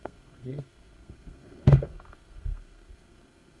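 A single sharp thump about two seconds in, much louder than anything else, with faint clicks and knocks of handling around it.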